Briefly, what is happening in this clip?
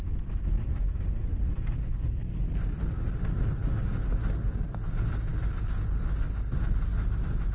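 Airbus A320 cabin noise during landing: a steady engine and airflow rush.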